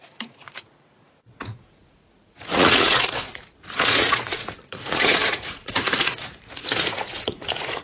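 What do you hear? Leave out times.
Clear slime pressed against a wire cooling rack, crackling and popping in two long runs of quick bursts.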